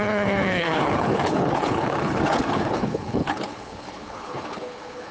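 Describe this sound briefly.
Alpine coaster sled running down its steel-rail track: a rushing, rattling noise.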